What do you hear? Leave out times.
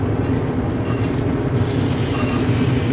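Thick seasoned pork belly slices sizzling on hot grill grates. The sizzle swells louder several times as the slices are moved with tongs, over a steady low hum.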